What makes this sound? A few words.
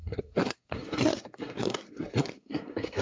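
ice chewing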